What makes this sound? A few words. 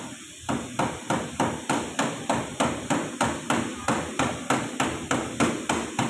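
hammer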